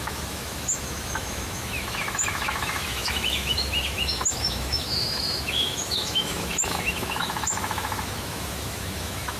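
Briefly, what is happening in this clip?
Wild birds calling in the woods: many short, sharp chirps and whistles, the loudest standing out now and then.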